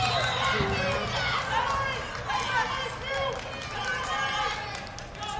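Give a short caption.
Many voices at once, shouting and calling out over one another, from spectators and coaches around a wrestling mat, over a low steady hum.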